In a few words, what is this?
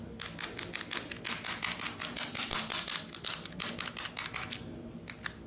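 clicking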